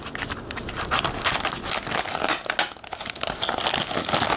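Plastic postal mailer crinkling and tearing as it is cut open with scissors and pulled apart, in quick irregular crackles, with more crinkling about three and a half seconds in as a small box is drawn out of it.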